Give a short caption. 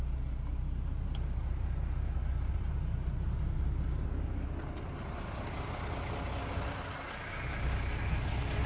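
1990 Blue Bird school bus engine running with a steady low rumble.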